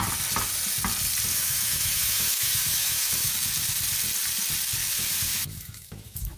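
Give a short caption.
Marinated tofu cubes searing in hot oil in a frying pan, a loud, even sizzle.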